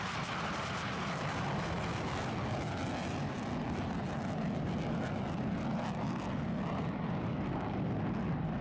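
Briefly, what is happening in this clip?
JASDF F-15 fighter jets flying past in formation, their twin jet engines making a loud, continuous roar.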